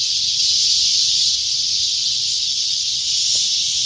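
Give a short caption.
Cicadas droning: a loud, shrill, steady buzz that holds without a break.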